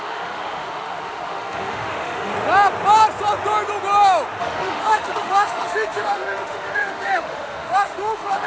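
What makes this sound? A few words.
crowd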